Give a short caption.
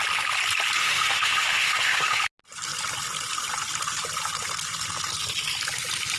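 Pot of water with coriander seeds at a rolling boil: a steady bubbling hiss with fine crackles.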